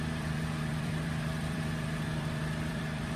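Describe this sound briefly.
A 1962 Hiller UH-12E helicopter in flight, heard from inside its cabin: the Lycoming VO-540 piston engine and rotors make a steady drone with several held tones.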